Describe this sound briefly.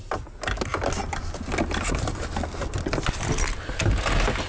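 Plastic wiring-harness connectors and loose cables being handled behind a car dash: a run of light clicks, rattles and jingling.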